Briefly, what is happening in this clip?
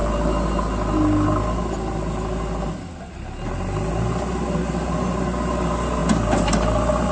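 JCB 3DX backhoe loader's diesel engine running under working load as the loader bucket digs and carries soil, its pitch shifting a little with throttle.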